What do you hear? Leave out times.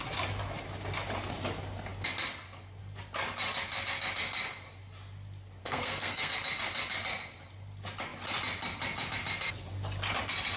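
Mini excavator's hydraulic breaker hammering at a brick and stone wall in repeated bursts of rapid blows, over the steady running of the machine's diesel engine.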